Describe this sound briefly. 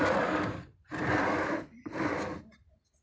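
Plywood top of a homemade two-axis cutting table pushed back and forth on its ball-bearing rack-mount rail slides.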